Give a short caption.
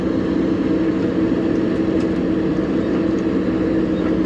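The four-cylinder diesel engine of a JCB 3DX backhoe loader running steadily under working load.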